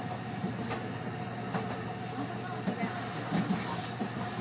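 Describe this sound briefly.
Arakawa Line tram running on its track, heard from inside the driver's cab: a steady low hum with scattered clicks and knocks from the wheels and rail joints.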